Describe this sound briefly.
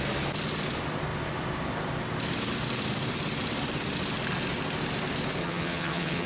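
Demolition breaker hammering rapidly and continuously at masonry, pausing briefly a few times, over the run of heavy site engines.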